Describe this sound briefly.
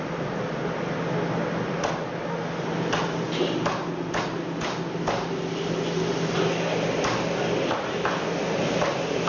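Meat cleaver chopping duck on a thick wooden chopping block.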